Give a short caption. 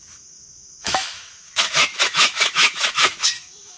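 Bow saw cutting through dry dead branches in runs of quick back-and-forth strokes. Between the runs come a few single wooden knocks.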